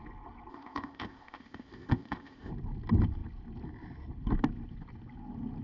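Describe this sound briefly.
Sailing dinghy underway: water rushing along the hull and wind buffeting the microphone, with frequent short knocks and clunks from the boat.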